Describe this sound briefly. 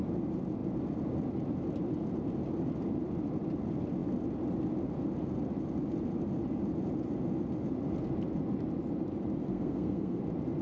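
Airliner engines and rushing air heard inside the passenger cabin during the climb after takeoff: a steady low rush that does not change.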